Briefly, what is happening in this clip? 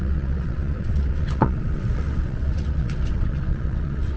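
Steady low hum in the cabin of an N700S Shinkansen standing at a station, with a few faint clicks.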